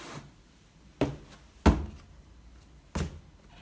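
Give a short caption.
Hard-soled boots stepping onto books and cushions on a wooden parquet floor: soft footfalls and a brief scuff, with four sharp knocks.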